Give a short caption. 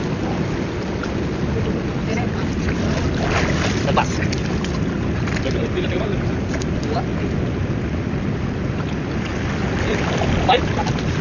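Steady wind noise on the microphone mixed with sea surf.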